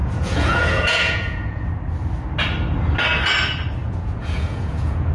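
Metal weight plates clinking against the barbell and rack as plates are changed. There is a ringing clink about a second in, a sharp knock, then two quick ringing clinks a little past three seconds.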